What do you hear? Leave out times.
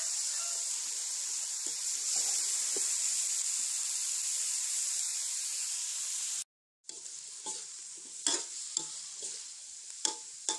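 Cauliflower and minced pork sizzling in a hot metal wok, a steady loud hiss.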